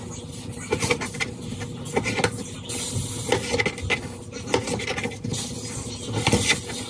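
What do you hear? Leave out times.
Chef's knife cutting sausage on a plastic plate.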